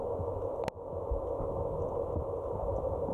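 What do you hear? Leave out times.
Muffled underwater noise picked up by an action camera in its waterproof housing: a steady dull hiss.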